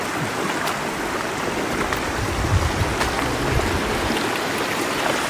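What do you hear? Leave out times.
Steady rush of water running through a shallow flooded field, with scattered small splashes and knocks.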